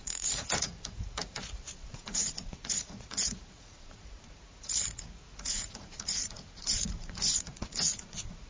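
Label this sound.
ratchet spanner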